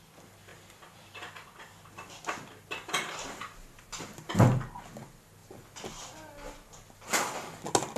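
Tabletop handling noises: light crackles and rustles as a crusty bread roll is broken open by hand, one solid knock on the table about halfway through, then clicks as a glass honey jar is picked up by its lid near the end.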